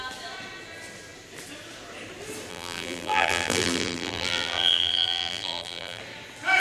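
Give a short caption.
Dodgeballs thudding and bouncing on a hardwood gym floor in a string of short, sharp hits, echoing in a large gymnasium.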